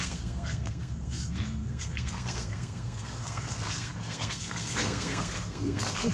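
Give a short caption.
Macaques vocalising.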